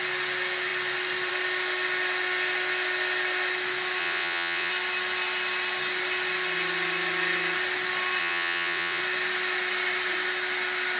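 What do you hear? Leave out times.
Proxxon milling-motor spindle on a homemade gantry CNC router running at high speed and cutting into a thin wooden sheet: a steady high-pitched whine with cutting noise. Faint lower tones shift in pitch now and then.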